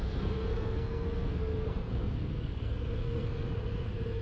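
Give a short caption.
Honda NC750X's parallel-twin engine on the move.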